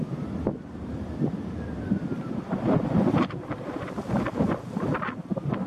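Wind buffeting the microphone in irregular gusts. A faint thin tone slowly rises and falls underneath, starting to rise again near the end.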